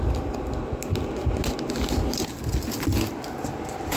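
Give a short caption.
Cardboard packaging being cut and handled.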